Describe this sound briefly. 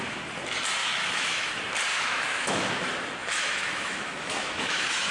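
Ice hockey play along the rink boards: several sharp thumps of the puck, sticks and players hitting the boards and glass, over steady rink noise.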